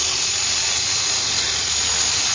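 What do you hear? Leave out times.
Align T-Rex 450 electric RC helicopter hovering: a steady high-pitched whine from its motor and gears over the buzz of the rotor. The whine dips briefly a few times. A ticking can be heard, which the owner puts down to a very slightly bent main shaft.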